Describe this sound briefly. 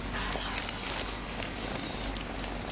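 Domestic cat purring steadily while its head is scratched.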